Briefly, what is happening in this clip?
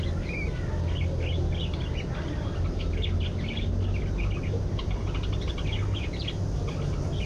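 A flock of budgerigars chattering: many short, overlapping chirps throughout, over a steady low hum.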